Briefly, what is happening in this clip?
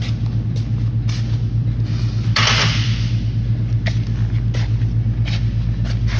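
Steady low mechanical hum, like a motor running.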